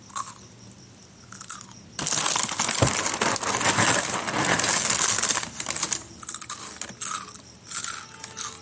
Sound effects > Human sounds and actions
Eating a cereal thats crunchy and the hand movement on the bag